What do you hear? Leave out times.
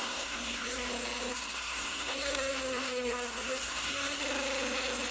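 Corded rotary tool spinning a small abrasive drum, sanding the rubber cushion of a snooker table pocket: a steady motor whine over a hissing grind.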